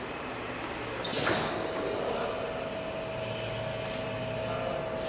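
Glass drilling machine running, its spindle motor giving a steady whine with a low hum underneath. A short, sharp burst of noise about half a second in is the loudest sound.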